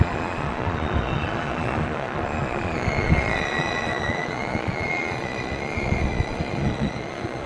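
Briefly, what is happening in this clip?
Empty Taki 1000 oil tank cars of a freight train rolling past on the switchback siding, their wheels squealing in wavering high tones over a rumble with frequent low clanks from the wheels and couplings.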